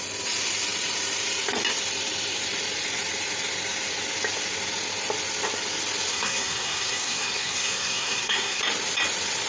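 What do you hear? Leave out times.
Meat, onions and beans sizzling as they fry in a pressure cooker pot while a wooden spatula stirs them, with occasional sharp knocks of the spatula against the pot.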